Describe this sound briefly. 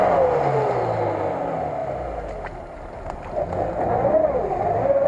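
Lada Niva 4x4 engine revving hard with wheels spinning in deep mud as it struggles for grip in a water-filled rut.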